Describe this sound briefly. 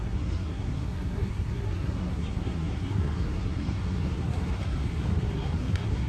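Heavy truck's diesel engine idling.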